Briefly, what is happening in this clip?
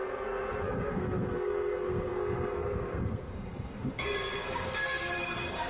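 Steam whistle of Pere Marquette 1225, a 2-8-4 Berkshire steam locomotive, blowing long held chords.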